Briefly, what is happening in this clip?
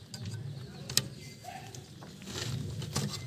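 Scattered metal clicks and knocks from hands working the wire spring clamps on a tractor's oil-bath air cleaner.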